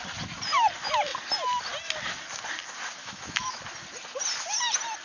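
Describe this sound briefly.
Several Bohemian Shepherd (Chodský pes) puppies squeaking as they play together, many short high-pitched calls scattered throughout, over rustling and scuffling in the grass.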